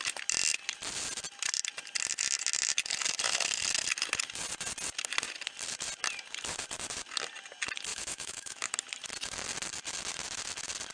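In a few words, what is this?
MIG welder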